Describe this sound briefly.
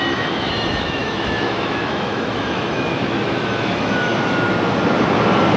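Turbofan whine from a Fokker jet's Rolls-Royce Tay engines.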